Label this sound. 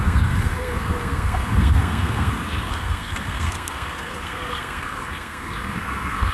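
wind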